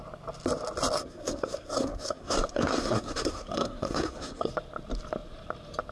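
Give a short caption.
A faint steady hum.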